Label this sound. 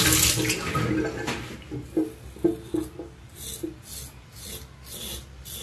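safety razor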